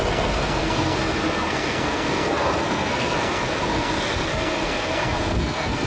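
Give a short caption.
Long rake of freight hopper wagons rolling past on a curve: a steady rumble with clattering over the rail joints and a faint thin squeal from the wheels.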